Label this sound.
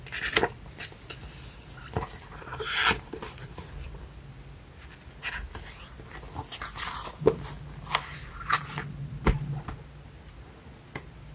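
paper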